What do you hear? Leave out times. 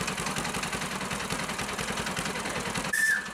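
Small engine of a ride-on scale model diesel locomotive idling steadily with a fast, even beat.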